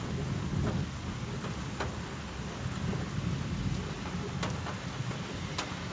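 Steady rain hissing with a low rolling rumble of distant thunder underneath, punctuated by a few sharp ticks.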